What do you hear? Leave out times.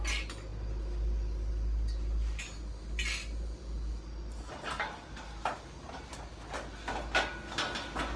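Scrap metal clinking and knocking as yard debris is worked over with a long-handled tool.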